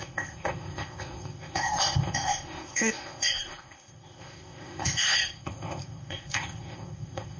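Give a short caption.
Close-up chewing of neck bones and Brussels sprouts, with a metal fork clinking and scraping against the bowl. Scattered sharp clicks throughout.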